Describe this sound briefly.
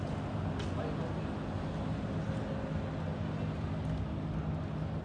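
Street sound dominated by a large vehicle's engine idling, a steady low hum over a wash of hiss and street noise, with faint voices.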